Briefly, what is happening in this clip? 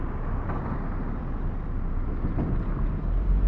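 A car being driven on a highway.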